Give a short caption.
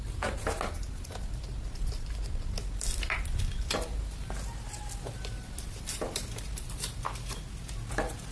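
Hand-cranked areca nut peeler stripping dry husks off areca (betel) nuts.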